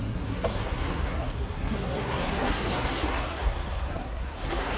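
Small sea waves lapping and washing, with some wind on the microphone; the wash turns hissier about four and a half seconds in.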